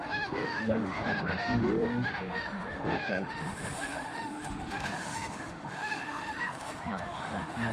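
Flock of snow geese calling: a continuous din of many overlapping honks.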